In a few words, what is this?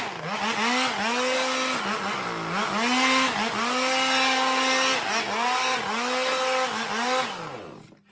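leaf blower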